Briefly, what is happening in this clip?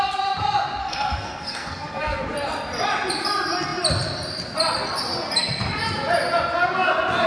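Basketball game on a hardwood gym floor: a ball bouncing in irregular thuds and sneakers squeaking in many short, high squeals, with spectators' voices in an echoing hall.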